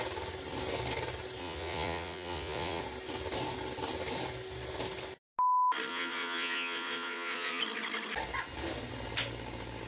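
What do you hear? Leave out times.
Electric hand mixer running steadily in a metal bowl.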